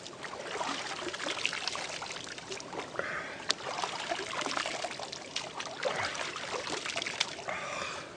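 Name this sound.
water splashing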